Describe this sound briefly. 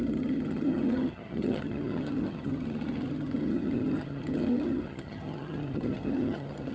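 Two-stroke dirt bike engine ridden on rough trail, its revs rising and falling with the throttle and cut back briefly a few times.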